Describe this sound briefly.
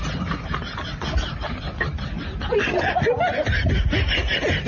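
People snickering and chuckling in rapid, continuous bursts.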